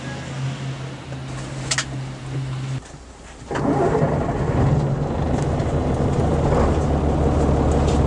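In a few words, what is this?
bus engine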